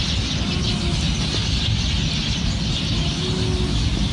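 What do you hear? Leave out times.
Birds calling outdoors: a few short arching calls.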